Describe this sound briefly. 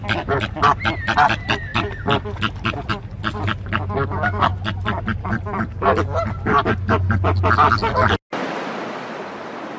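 A flock of flamingos and mallard ducks calling: a dense, unbroken run of short honks and quacks, several birds at once.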